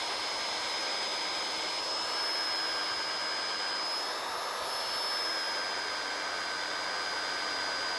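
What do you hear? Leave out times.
Rotabroach Panther magnetic drill running under load as its annular cutter bores through a steel beam: a steady high whine over a constant hiss.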